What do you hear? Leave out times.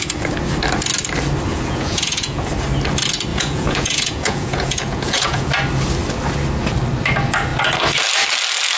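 Hand socket ratchet clicking in irregular strokes as it turns a bolt in a quad's frame.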